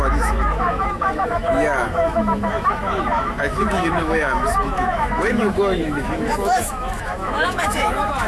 Street Market, Choma, Zambia - Chitenge trader
...continuing my stroll among the Chitenge traders... chatting...
Southern Province, Zambia, 13 August 2018